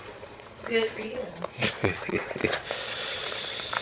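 A few faint, sharp clicks of a small hand tool working the bolts of a cleat on a cycling shoe's sole as it is tightened, with a brief low voice about a second in.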